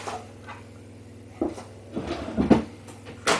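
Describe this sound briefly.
A few short knocks and handling sounds as a small Christmas house ornament is taken out of its packaging and set down on a table, over a low steady hum.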